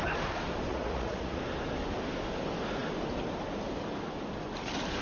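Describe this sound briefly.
Wind buffeting the microphone over a steady rush of water, with a couple of faint clicks.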